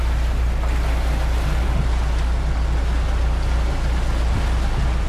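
Motor cruiser's engine running steadily under way: a deep, constant drone, with wind and water noise over it.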